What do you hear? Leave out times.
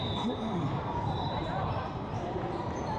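Game sound in a large gym during a youth basketball game: the ball bouncing on the hardwood floor under a steady murmur of indistinct voices from players and spectators, echoing in the hall.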